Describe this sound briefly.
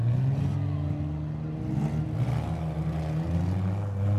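Six-cylinder demolition derby car engines running and revving as the cars manoeuvre, the engine pitch rising and falling.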